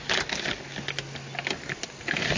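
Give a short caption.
Plastic packaging crinkling and rustling in uneven bursts as it is handled and opened.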